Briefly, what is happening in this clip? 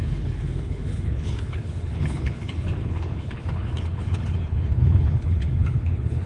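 Steady low rumble of an intercity coach bus in motion, engine and road noise heard from inside the passenger cabin.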